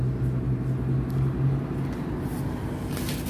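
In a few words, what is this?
paper wrapping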